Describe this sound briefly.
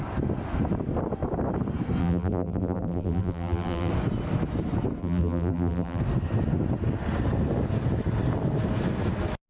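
Twin-engine jet airliner's engines running at climb power as it passes overhead after takeoff.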